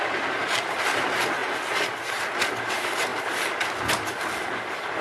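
Scissors cutting through a sheet of newspaper: a string of irregular sharp snips, about two a second, with the paper crinkling.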